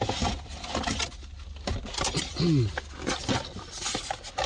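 Cardboard box and paper packaging being handled and pulled apart: irregular rustles, crinkles and light knocks over a steady low rumble, with a short falling hum from a man's voice about halfway.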